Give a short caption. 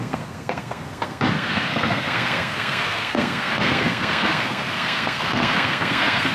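Aerial firework shells bursting overhead in a steady run of booms and sharp bangs.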